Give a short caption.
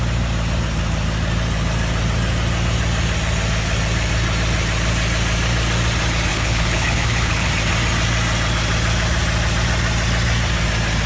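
A 1955 Pontiac Chieftain's 327 V8, with a four-barrel carburettor and Flowmaster dual exhaust, idling steadily.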